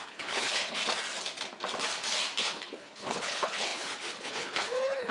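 Gift-wrapping paper being torn and crumpled as a large present is unwrapped: a steady crackling rustle with many quick rips.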